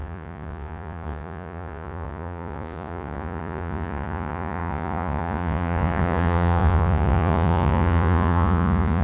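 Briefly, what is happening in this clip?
Cars passing on a street.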